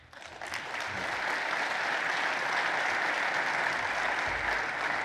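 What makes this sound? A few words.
audience applause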